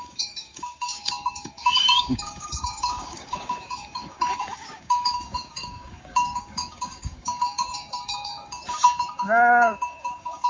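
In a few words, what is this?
sheep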